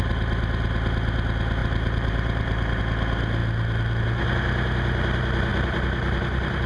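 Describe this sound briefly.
A trawler's engine running steadily under way.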